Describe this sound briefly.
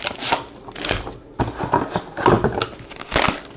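Clear plastic shrink-wrap and foil trading-card packs crinkling and tearing as a sealed 2013-14 Panini Select box is unwrapped and its packs are pulled out and stacked. Irregular sharp crackles come one after another.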